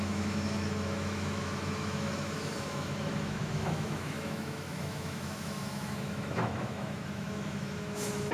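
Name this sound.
excavator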